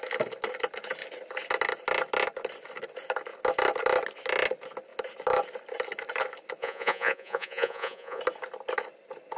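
Hand tools clicking and scraping on a seized, rusted toilet cistern bolt soaked in WD-40 that will not turn: pliers gripping the bolt, then a screwdriver scraping and prying in the corroded bolt hole. The sound is a quick, irregular run of sharp metallic clicks and scrapes, the loudest about three and a half and five and a half seconds in.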